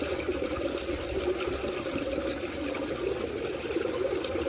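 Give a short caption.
Steady rush of running water pouring into a small ditch.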